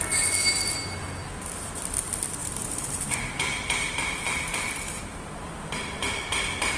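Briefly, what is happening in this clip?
Stick (arc) welder crackling and hissing in several runs with short breaks as the rod is struck on a seized engine bolt, welding it so that it can be turned out.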